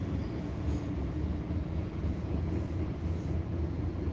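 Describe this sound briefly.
Interior running noise of an MTR M-Train metro car at a station.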